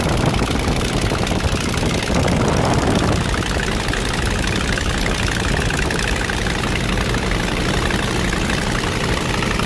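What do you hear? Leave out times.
Polikarpov Po-2 biplane's five-cylinder Shvetsov M-11 radial engine running steadily in flight, heard from the open cockpit together with slipstream wind rushing over the microphone.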